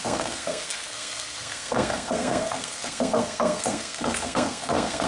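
Sliced onions and garlic sizzling in hot vegetable oil in a skillet, a steady frying hiss, with a wooden spoon stirring and scraping against the pan in irregular strokes that come more often from about two seconds in.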